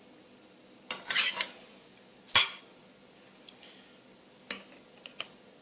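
Metal spoon clinking and scraping against a small glass jar while scooping a thick sauce: a quick cluster of knocks about half a second in, one sharp clink, the loudest, a little later, and a few lighter taps near the end.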